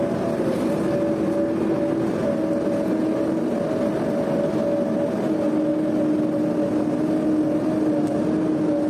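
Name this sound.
backhoe loader engine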